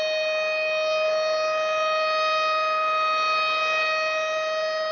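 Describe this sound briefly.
Outdoor tornado warning siren sounding one long steady wail, the tornado warning signal.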